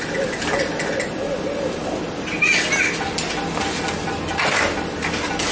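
Handling of a folding camping chair's nylon carry bag and aluminium poles: faint rustling of the fabric, with a brief louder rustle or rattle about four and a half seconds in.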